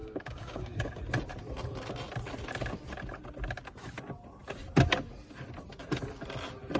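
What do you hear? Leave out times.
Scattered clicks, knocks and rustling of hands working a car's plastic glove box into place and driving its screws.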